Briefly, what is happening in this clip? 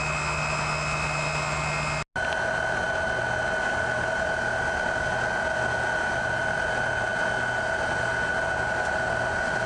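Tupolev Tu-134A-3's rear-mounted Soloviev D-30 turbofans running at low power during taxi, heard inside the cabin: a steady high whine over a low hum.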